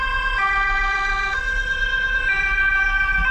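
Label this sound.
siren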